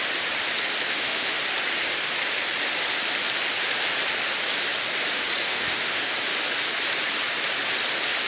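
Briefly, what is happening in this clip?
Steady rush of river rapids pouring over rocks at a waterfall, an even, unbroken noise.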